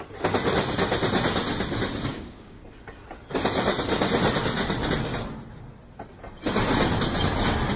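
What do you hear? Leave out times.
Double-stack intermodal freight cars rolling past on the rails.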